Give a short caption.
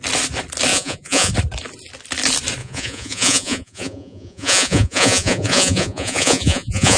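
Hands squeezing, pulling and pressing slime, clip after clip: fast crackling and popping clicks.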